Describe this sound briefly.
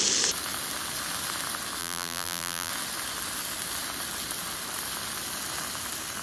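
A thick steak sizzling in butter in a frying pan over a gas camping stove.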